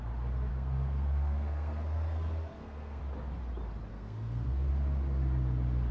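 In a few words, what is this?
car engine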